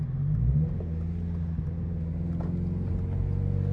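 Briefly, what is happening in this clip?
2022 Toyota GR86's flat-four engine through an aftermarket cat-back exhaust.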